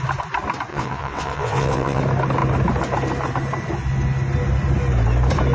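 Komatsu D20P crawler bulldozer's diesel engine running under load as it pushes dirt, with rapid clicking and clanking from its steel tracks. The engine grows louder about five seconds in.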